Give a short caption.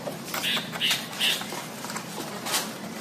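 Scattered knocks and clicks of steel rebar and a metal bending pipe against a nailed wooden jig board as a reinforcement ring is bent by hand.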